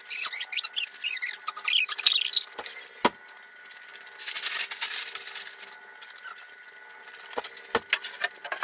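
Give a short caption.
Brown packing paper rustling and crinkling in bursts as it is pulled out of a wooden shipping crate, with a few sharp knocks and squeaks of the crate's wood being handled. A faint steady hum runs underneath.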